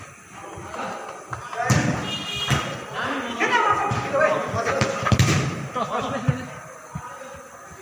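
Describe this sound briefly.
Futsal ball kicked several times, each kick a sharp thud, over players' shouting.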